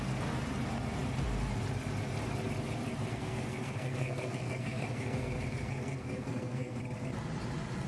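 Classic Chevrolet C10 pickup's engine running at low speed as the truck rolls slowly past, a steady deep rumble.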